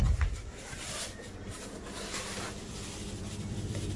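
A thump just after the start, then soft rubbing and scuffing as a tall rubber hunting boot is pulled onto a foot. A low engine hum builds toward the end.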